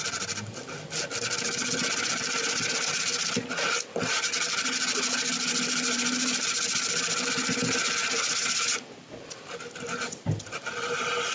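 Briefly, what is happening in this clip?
Steel scissor blade rubbed on wet sandpaper, a faint scraping.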